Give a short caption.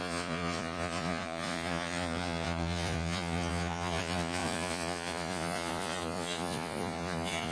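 Trucks driving slowly along a dusty dirt road: a steady low engine hum that shifts in pitch now and then, with tyre and road noise.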